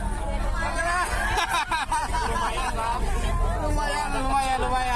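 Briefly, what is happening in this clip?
Many passengers chattering at once inside a bus, over the low, steady rumble of the bus's engine.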